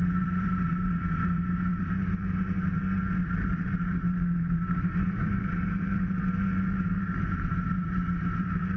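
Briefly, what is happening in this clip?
Snowmobile engine running steadily under way.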